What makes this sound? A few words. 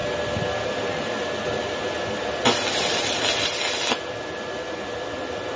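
arc welder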